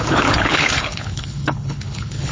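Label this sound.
water splashing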